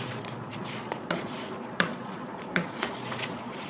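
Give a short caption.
A spoon mixing khoya with sugar and dried fruit in a bowl: soft scraping and handling, broken by a few sharp clinks scattered through.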